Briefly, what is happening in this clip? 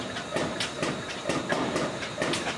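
Large vintage horizontal stationary gas engines running, with a fast, even clatter of knocks and exhaust beats.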